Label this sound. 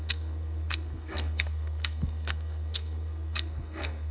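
ticking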